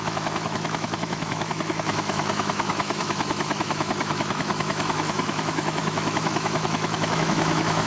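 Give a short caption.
Helicopter running, with a steady rapid rotor chop over a constant engine hum.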